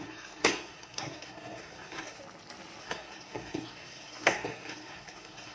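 Chicken in ginger-garlic paste being stirred in a kadai, frying with a steady sizzle. The stirring utensil scrapes and knocks against the pan every second or so, the loudest stroke about two-thirds in.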